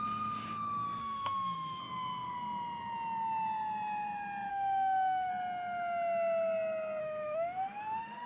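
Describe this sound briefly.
Emergency vehicle siren in wail mode.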